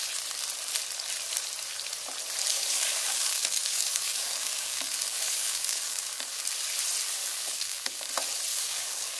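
Mutton pieces and garlic-ginger-green-chilli paste sizzling in hot oil in a pan while being stirred with a wooden spatula. The spatula knocks against the pan now and then.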